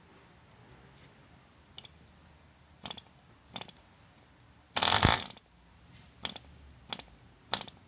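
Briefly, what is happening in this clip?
1948 ED Mk II Competition 2 cc model diesel engine being hand-started by flicking its propeller: a string of single sharp clicks.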